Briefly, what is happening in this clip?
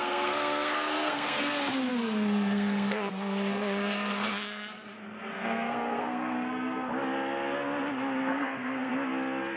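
Peugeot 206 rally cars running hard on a tarmac stage.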